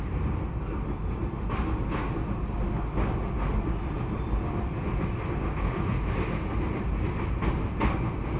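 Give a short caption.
Train running over a steel truss bridge, heard from on board.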